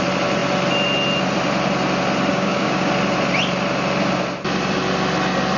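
Fire brigade turntable ladder truck's engine running steadily, with a short high beep about a second in. The sound breaks off briefly about two-thirds of the way through, then carries on.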